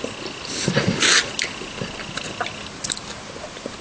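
Close-miked chewing and mouth sounds of a man eating, the loudest burst about a second in, with a few sharp clicks of a plastic fork in a foam bowl.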